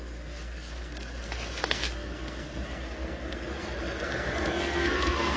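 Wind rumbling on the microphone with road traffic, as a vehicle passes and grows louder toward the end.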